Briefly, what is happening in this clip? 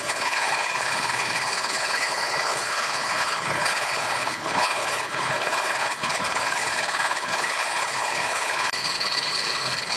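Wood lathe running while a hand-held turning tool cuts into the spinning wooden blank: a steady scraping hiss of the cut over faint steady tones from the machine.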